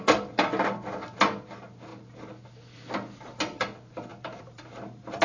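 Screwdriver turning out the screws of a PTAC subbase's electrical receptacle cover, with the cover being handled: small clicks and scrapes in short bursts, near the start, about halfway through and near the end.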